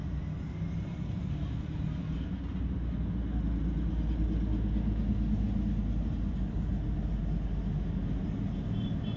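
Steady low rumble of a running vehicle engine, with a faint short high beep near the end.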